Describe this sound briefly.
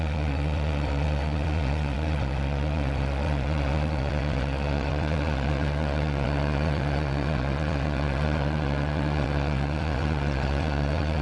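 Kramer 808 wheeled excavator's Perkins diesel engine running steadily at a constant note while the hydraulic boom and stick are worked.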